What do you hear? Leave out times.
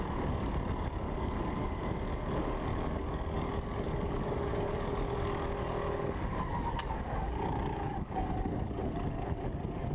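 Sodi RT8 hire kart's four-stroke engine running hard through a lap, its note holding fairly steady at high revs.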